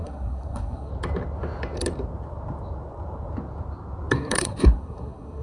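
Small socket ratchet clicking in short runs as it tightens a 13 mm nut, pressing the cast aluminum rear wiper arm down onto its splined shaft. The loudest run of clicks comes about four and a half seconds in.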